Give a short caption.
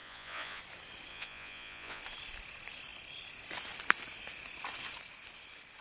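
Night-time tropical forest insect chorus.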